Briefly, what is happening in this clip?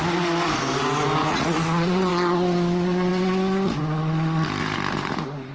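Ford Fiesta rally car's engine at full throttle, climbing in pitch with brief breaks at the gear changes as it passes close by. It holds high revs for a while.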